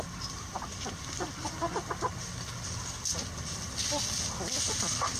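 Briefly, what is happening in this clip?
Chickens clucking softly and pecking at scattered boiled egg and grain.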